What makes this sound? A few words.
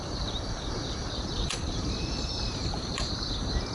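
fishing reel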